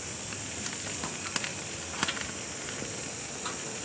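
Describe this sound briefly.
Oiled duck meat sizzling faintly on the hot grate of a gas grill, with a few light clicks as bamboo skewers of teal breast and green onion are laid down on the grate.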